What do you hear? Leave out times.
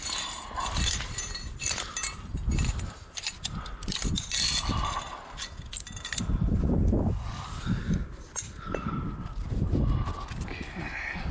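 Climbing gear clinking and rope rustling as a lead climber moves up sandstone and clips the rope into a quickdraw, with scattered sharp clicks of carabiners and hardware. Low rumbling surges of wind on the microphone come and go throughout.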